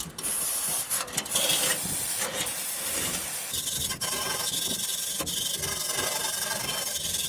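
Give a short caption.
Metal scraper scratching rust and caked dirt out of the inside of a rusty steel electric-motor end cover. Scattered clicks and taps come first.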